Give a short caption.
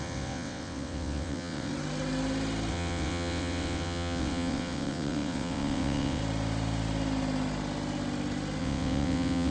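1997 Suzuki Carry kei truck's three-cylinder engine running, its pitch repeatedly dipping and rising as the revs change.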